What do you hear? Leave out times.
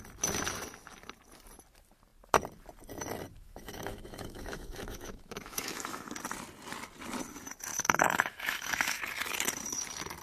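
Pieces of glassy copper slag clinking and chinking against each other in quick, irregular knocks.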